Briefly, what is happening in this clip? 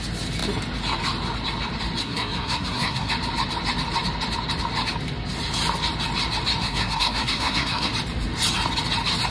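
Stir stick scraping around the inside of a paper cup, mixing pigment into epoxy resin: a steady, rapid scratchy rubbing.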